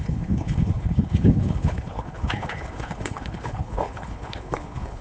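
Hoofbeats of a horse cantering on a sand arena, a run of irregular dull knocks, under a low rumble that fades after about the first second and a half.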